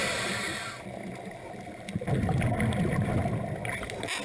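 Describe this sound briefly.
Scuba diver breathing through a regulator underwater.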